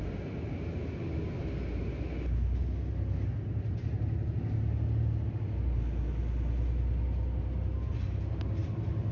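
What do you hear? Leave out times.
City bus driving, heard from inside the cabin: a steady low engine and road rumble.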